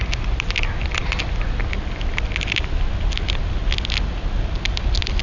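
Grey squirrel gnawing and cracking a nut: irregular sharp crunches and clicks.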